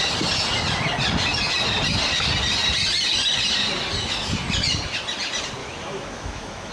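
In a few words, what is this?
parakeet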